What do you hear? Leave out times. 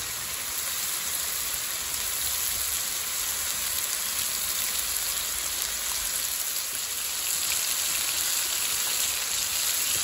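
Chunks of raw chicken breast sizzling in hot oil in an enamelled steel pan as they start to brown: a steady high hiss. A plastic spatula stirring the pieces makes a few light scrapes and taps now and then.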